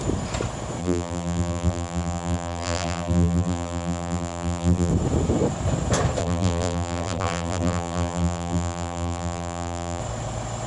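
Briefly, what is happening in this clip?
Truck-mounted hydraulic log loader at work: the engine runs steadily with a rumble that swells and eases as the grapple swings, broken by three sharp knocks of logs striking each other or the grapple.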